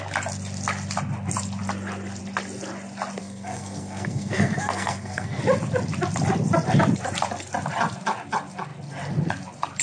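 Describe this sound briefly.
A German shepherd snapping its jaws at a spray of hose water.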